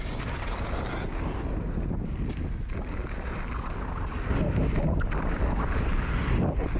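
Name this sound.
wind noise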